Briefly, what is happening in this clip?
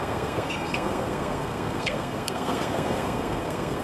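Steady wash of sea surf, with a scattering of short, high bird calls.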